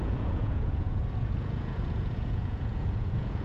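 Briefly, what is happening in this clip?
Steady outdoor street ambience: a continuous low rumble under an even wash of noise, with no clear single event.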